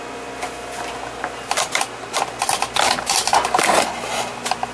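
Irregular clicks and knocks of handling noise as the camera is moved about, starting about one and a half seconds in, thickest in the middle and thinning out near the end.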